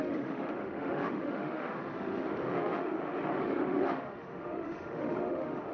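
Loud, steady jet noise from a Belgian F-16 fighter's Pratt & Whitney F100 turbofan engine in display flight, easing slightly about two thirds of the way through.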